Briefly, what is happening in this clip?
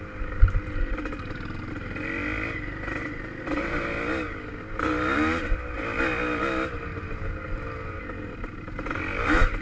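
1985 Yamaha IT200's two-stroke single engine revving up and down as the bike is ridden over rough trail, with clatter and several sharp knocks from the bumps.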